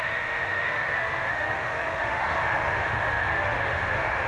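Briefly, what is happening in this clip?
Jet airliner engines running steadily.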